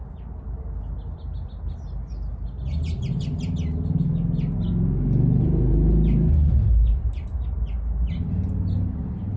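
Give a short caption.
Small birds chirping and twittering.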